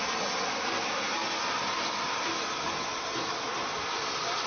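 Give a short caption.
Merchant Navy class steam locomotive No. 35006 hissing steam steadily, with a few steady tones running through the hiss.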